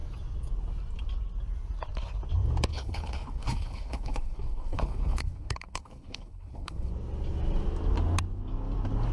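Low, steady rumble of a car running, heard from inside the cabin. It is mixed with scattered clicks, knocks and scrapes from the camera being handled and shifted around. The rumble dips briefly about six seconds in.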